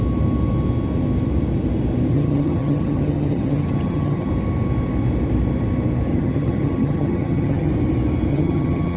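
Jet airliner cabin noise in flight: the engines and airflow make a steady, deep rush, with a faint thin whine that comes and goes.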